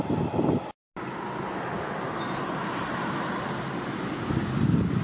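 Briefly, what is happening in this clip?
Intermodal freight train rolling past, its wagons rumbling and rattling over the rails as the last wagons go by. After a sudden cut, a quieter steady rush of wind on the microphone.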